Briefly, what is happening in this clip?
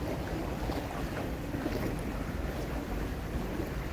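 Muddy floodwater lapping and sloshing in a waterlogged street, with wind buffeting the microphone as a steady low rumble.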